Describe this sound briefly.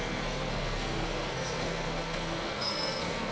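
Double-decker bus running, recorded near its axle.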